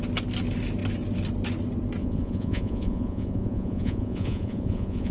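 Steady hum of a car idling with its air conditioning running, heard inside the cabin. Scattered small clicks of chewing and handling a foil-wrapped burger, with a louder rustle near the end.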